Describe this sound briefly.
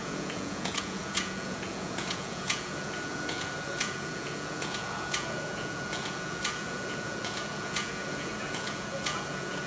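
Versor Vario double-sided tape applicator and its roller conveyor running as cardboard blanks feed through: a steady mechanical hum with rapid, irregular clicking, and a thin high tone that sounds for stretches.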